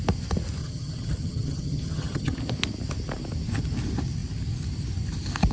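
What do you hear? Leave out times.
Fingers digging and plucking young termite mushrooms out of dry soil, with scattered sharp crackles and clicks of dry leaves and twigs, over a low steady rumble.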